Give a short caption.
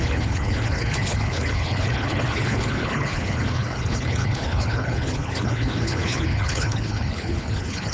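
Street traffic noise: a steady low engine rumble from passing and idling vehicles, with scattered short clicks and rustles from plastic sheets and foil containers being handled.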